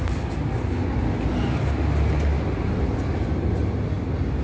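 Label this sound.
traffic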